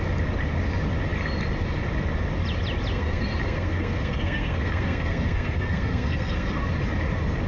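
Steady outdoor background noise with a low rumble, over which small birds give a few short, quick descending chirps, about two and a half seconds in and again near the end.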